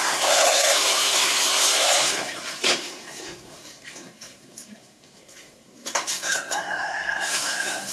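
Hands splashing and sloshing water in a large aluminium bowl while washing snails, with one sharp knock a little before three seconds in. About six and a half seconds in, a rooster crows once in the background, a call of about a second.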